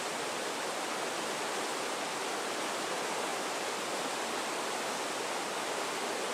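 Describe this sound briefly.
Fast river rapids rushing steadily over boulders, an unbroken wash of whitewater.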